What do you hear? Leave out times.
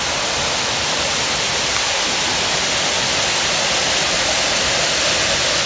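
Small waterfall cascading over rock close to the microphone.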